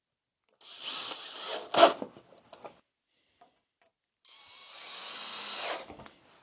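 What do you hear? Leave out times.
Cordless drill-driver run in three short bursts, its motor whine rising in pitch within each, as it drives the fixings of a motorcycle tablet mount. A sharp knock right after the first burst is the loudest sound.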